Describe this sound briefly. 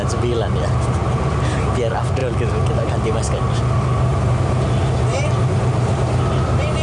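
A voice over a steady, loud low drone, with no pause in the level.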